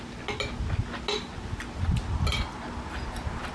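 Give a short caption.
Metal spoon clinking and scraping against a ceramic bowl while stirring a rice and poke bowl: a few sharp clinks and a short scrape, with soft chewing in between.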